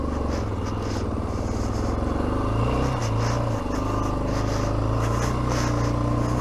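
Yamaha XT600E's single-cylinder four-stroke engine running steadily under load, its note dipping briefly about three seconds in.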